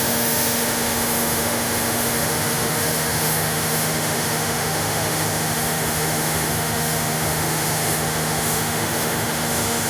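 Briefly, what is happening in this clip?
Hot-water pressure washer spraying a truck's wheels and body: a steady hiss of high-pressure spray.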